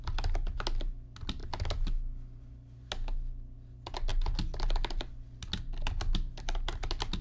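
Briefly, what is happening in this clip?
Fingers typing quickly on a backlit computer keyboard.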